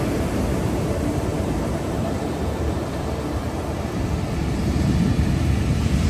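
Ocean surf breaking on a beach: a steady wash of noise, mostly low, that grows louder in the second half.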